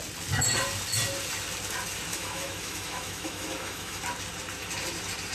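A spatula knocks against a nonstick pan twice early on. Then the curry in the pan gives a faint, steady sizzle as it is stirred.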